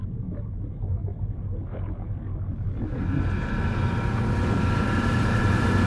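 Steady low engine rumble that grows louder and brighter about halfway through, with a steady whine above it.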